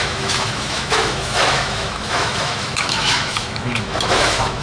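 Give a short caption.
Metal chopsticks clicking and scraping against a bowl as noodles are stirred and picked up, with short eating noises (slurps, chewing) between the clicks.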